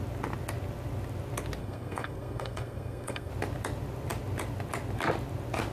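Sheets of a 12x12 pad of double-sided printed cardstock being flipped one after another, each turned sheet giving a faint soft click at an uneven pace of a few per second, with a louder flap just past five seconds in.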